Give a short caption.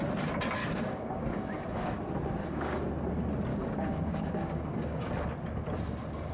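Narrow-gauge passenger coaches rolling slowly past, their steel wheels knocking and clicking over the rail joints over a steady rumble.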